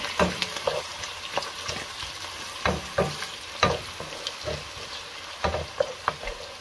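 Chopped onion sizzling in hot oil in a pot, with a wooden spoon stirring it and knocking and scraping against the pot in frequent short strokes.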